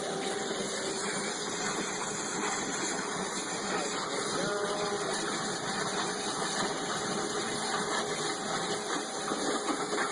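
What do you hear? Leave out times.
Water jet cutter running: a steady loud hiss from the high-pressure jet, with a faint steady hum under it.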